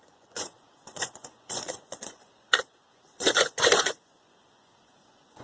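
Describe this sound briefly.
A run of irregular sharp clicks and rattles, uneven in spacing and loudness.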